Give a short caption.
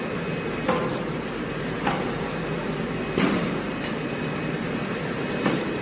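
Automatic heat-shrink tunnel running: a steady rushing noise from its hot-air blower and conveyor, with about six sharp knocks as stacks of books are set down and carried through on the conveyor.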